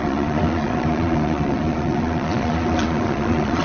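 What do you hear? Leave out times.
An engine running steadily, a low rumble with a constant hum.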